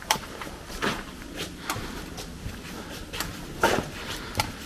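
Footsteps on the sandy, gravelly floor of a slot canyon, an uneven walking pace of about one or two steps a second, with a heavier step a little before four seconds in.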